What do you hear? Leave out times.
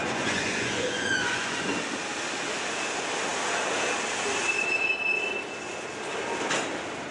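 Freight train of autorack cars rolling past, with a steady rumble and clatter of steel wheels on the rails.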